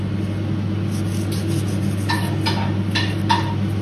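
A steady low background hum, with a few faint short ticks in the second half.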